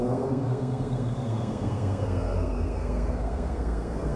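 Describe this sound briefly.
Suzuki Hayabusa's inline-four engine pulling away hard.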